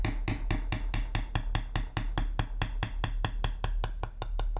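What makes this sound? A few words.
leather beveler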